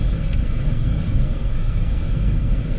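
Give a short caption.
Nissan GT-R's twin-turbo V6 and road noise at a steady cruise, a low continuous rumble.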